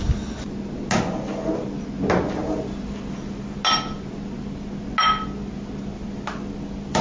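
Metal ladle clinking against a ceramic soup bowl and pot as soup is served: two sharp, ringing clinks near the middle, among a few softer knocks.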